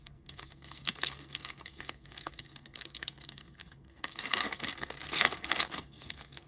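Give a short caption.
Foil wrapper of a baseball trading-card pack being torn open and crinkled by hand: a run of sharp crackles.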